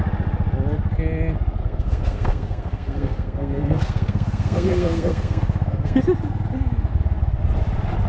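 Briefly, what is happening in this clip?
Small motorcycle engine running steadily at low speed while being ridden along a rough track, its firing pulses heard throughout.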